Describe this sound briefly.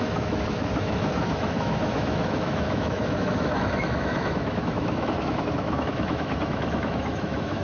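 Caterpillar D5G LGP crawler dozer's diesel engine running under load as it pushes dirt.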